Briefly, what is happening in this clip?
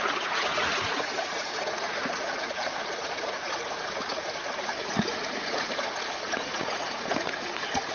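Small shallow brook running and babbling over stones, a steady rush of water with a few brief knocks.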